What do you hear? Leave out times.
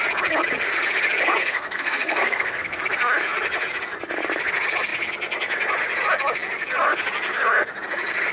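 Frogs chorusing in a marsh: a dense, rapidly pulsing croaking trill.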